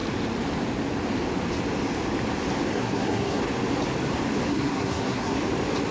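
Steady rushing of lake water mixed with wind, with no distinct events. About five and a half seconds in it cuts to a louder, steady machinery hum made of several held tones.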